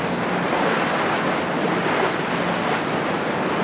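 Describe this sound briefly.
Wind buffeting the microphone and choppy water rushing along the hull of a passenger ferry under way, over the low, steady hum of the ferry's engine.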